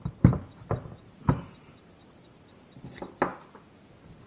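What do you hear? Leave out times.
Irregular clicks and light knocks of a screwdriver prying and nudging at the drive parts of a Ford Explorer's power seat track.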